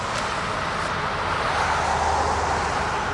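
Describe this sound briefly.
Road traffic on a multi-lane street: cars passing with steady tyre and engine noise that swells as vehicles go by, over the rolling of skateboard wheels on pavement. A few short sharp clicks are scattered through it.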